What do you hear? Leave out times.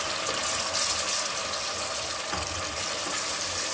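Chopped onions and spice marinade sizzling in hot oil in a stainless steel pot, a steady frying sound, while a silicone spatula stirs them.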